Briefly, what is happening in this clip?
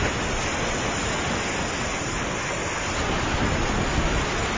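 Compressed-air blow gun hissing steadily as it blows debris off steel mold plates.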